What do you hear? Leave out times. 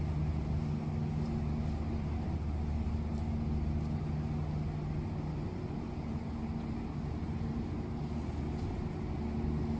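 Steady low machine hum with a few evenly pitched tones, with a few brief sharp clicks from knife work on the tuna.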